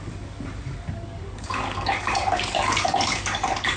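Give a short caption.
Stop bath being poured out of a Minox daylight developing tank into a plastic measuring jug.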